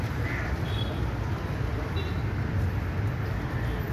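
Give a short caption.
Steady low rumble of street traffic and vehicle engines, with a few brief faint high chirps.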